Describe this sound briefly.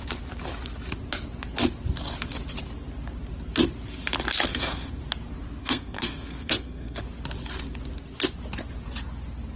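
Thick pink slime being pressed, poked and stretched by hand, giving off irregular sticky crackles and pops.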